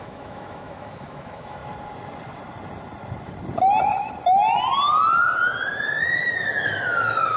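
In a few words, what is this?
siren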